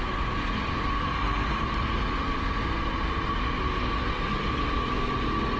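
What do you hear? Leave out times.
Go-kart engine running under steady throttle on the track: a held, slightly wavering whine over a low rumble of wind and tyres.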